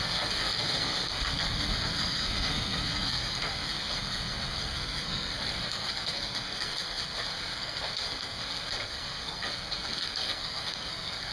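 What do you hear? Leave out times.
Heavy rain with hail pouring down: a steady, dense hiss of drops and stones on the lawn, pavement and leaves.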